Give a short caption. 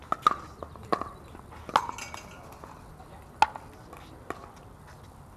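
Pickleball paddles striking a hard plastic pickleball in a quick exchange at the net.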